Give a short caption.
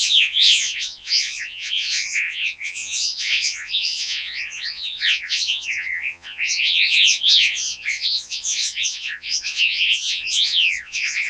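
Many forest songbirds singing at once: a dense chorus of overlapping high chirps, trills and quick whistles.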